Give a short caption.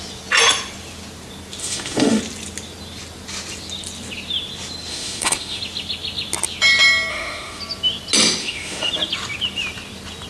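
Metal spoon clinking and scraping against a dish while scooping thick ham-and-cheese filling, with knocks from a plastic empanada press being handled and snapped shut.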